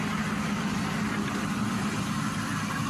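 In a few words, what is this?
combine harvester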